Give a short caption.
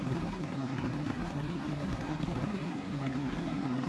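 Kubota tractor's diesel engine running steadily at road speed, a constant low drone heard from inside the cab.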